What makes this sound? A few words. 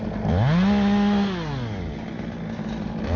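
chainsaw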